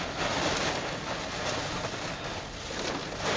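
Rain falling on a car's windshield and roof, heard from inside the car: a steady hiss that swells and eases.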